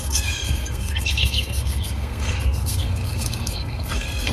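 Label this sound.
bird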